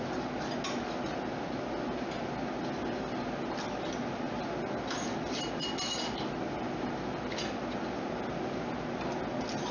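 Metal canning bands being screwed finger tight onto glass mason jars: scattered light clinks and scrapes of metal on glass, with a longer scrape about five to six seconds in, over a steady background noise.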